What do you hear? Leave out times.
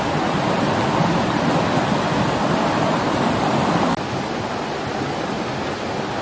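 Steady rushing of water, like a nearby stream or waterfall, with no distinct events.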